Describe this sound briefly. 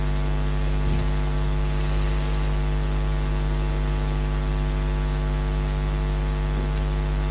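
Steady electrical mains hum with a stack of overtones above it, and a couple of faint clicks.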